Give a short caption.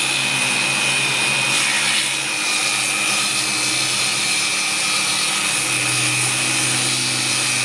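Water-fed wet angle grinder running at medium speed with a coarse grit-30 diamond pad, grinding the face of an agate: a steady high whine over a dense grinding hiss, its lower hum swelling and fading as the pressure on the stone changes.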